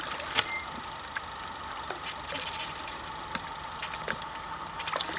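Oars of a small inflatable boat rowing through calm water: faint splashes and drips with scattered light knocks, the sharpest a little under half a second in.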